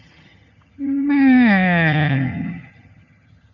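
A goat bleating once: a single call of about two seconds that slides steadily down in pitch.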